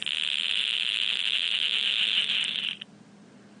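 Aluminium-foil brushes of a homemade electrostatic motor rattling rapidly against the aluminium-tape elements of its spinning rotor. The rattle is fast and even, starts abruptly, and cuts off suddenly after about three seconds as the motor is stopped.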